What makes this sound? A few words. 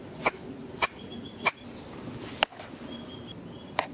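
knocking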